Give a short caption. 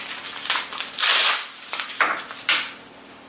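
A blood pressure cuff being handled and wrapped around an arm: several short rasping, rustling bursts of its fabric and hook-and-loop fastener.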